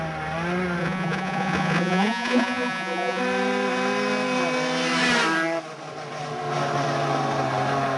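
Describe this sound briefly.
High-revving two-stroke engines of a 70cc Italkit-tuned Yamaha Aerox scooter and an Aprilia RS 125 being ridden hard. The pitch wavers up and down.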